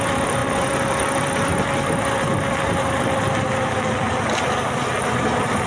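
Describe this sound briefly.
Motorcycle riding along a road: the engine runs at cruising speed under steady wind and road noise.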